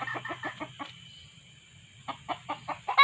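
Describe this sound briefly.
Red junglefowl clucking in rapid ticks, with three short sharp calls.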